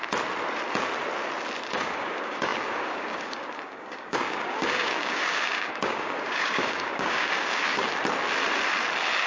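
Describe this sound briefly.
Fireworks display.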